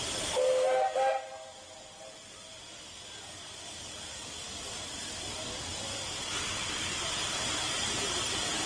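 Steam locomotive venting steam with a loud hiss, then two short blasts on its steam whistle about half a second in, the usual signal that the train is about to move off. After that the steam hiss builds steadily as the engine gets under way.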